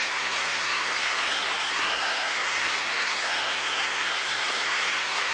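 Studio audience applauding, a steady dense clapping with a faint high whistle now and then.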